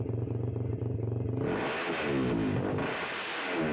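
Tuned Yamaha Vixion 150cc single-cylinder four-stroke engine breathing through a cheap Bintang aftermarket exhaust. It idles loudly and steadily, then from about one and a half seconds in it is revved in throttle blips, its pitch rising and falling.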